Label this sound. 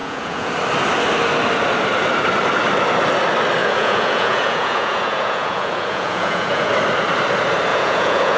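freight train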